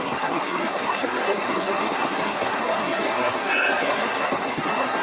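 Steady room noise, an even hiss with a faint hum, and a brief light click about three and a half seconds in.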